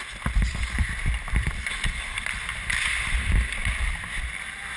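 Ice hockey play heard from a helmet camera: skate blades scraping the ice and irregular low thumps from the skating, with a few sharp clacks from sticks and puck, about 2, 2.3 and 4 seconds in.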